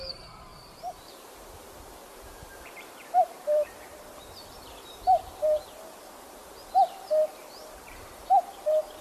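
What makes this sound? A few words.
cuckoo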